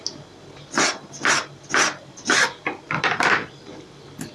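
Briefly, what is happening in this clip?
Kitchen knife slicing a tomato on a plastic cutting board.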